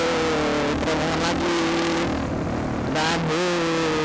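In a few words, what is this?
motorcycle engine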